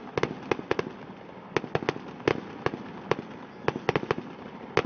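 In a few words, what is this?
fireworks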